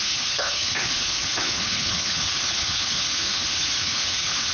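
Chopped broccoli, bell peppers and onion sizzling steadily in a hot skillet, with a few light clicks in the first couple of seconds and a wooden spatula stirring them near the end.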